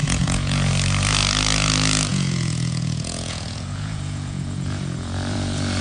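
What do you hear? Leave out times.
Kawasaki KLX110 pit bike's small four-stroke single-cylinder engine running as the bike is ridden round a dirt track.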